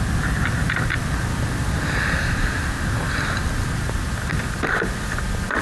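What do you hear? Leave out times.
Handling noise on a foam RC model plane.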